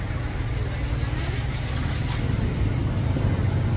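Steady low engine hum.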